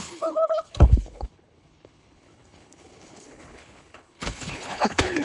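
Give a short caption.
A cliff jumper plunging into water: a rush of noise, a short yell.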